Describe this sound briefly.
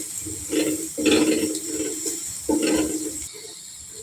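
Wooden spatula stirring and scraping fried potato strips around a nonstick frying pan in irregular strokes, mixing in turmeric, with light sizzling underneath.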